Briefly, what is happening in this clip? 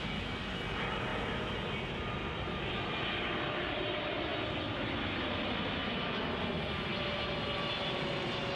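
Boeing 777 freighter on final approach with landing gear down, its two GE90 turbofans at approach power passing low overhead: a loud, steady jet roar with a tone that slowly falls in pitch as the aircraft goes by and moves away.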